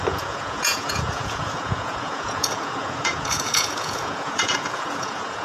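Light glass clinks and ticks, about six, as semolina churi with nuts is tipped from a glass bowl onto a glass serving plate; the sharpest comes about half a second in and a quick pair near the end. A steady faint hiss lies underneath.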